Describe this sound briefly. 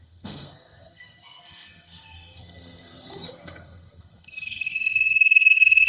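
Common iora (cipoh) calling.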